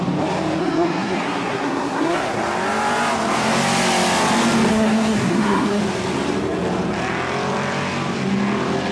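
A pack of winged dirt-track sedan race cars, several engines revving together as the field circles the oval. The sound is loudest about three and a half to four and a half seconds in, as the cars pass close by.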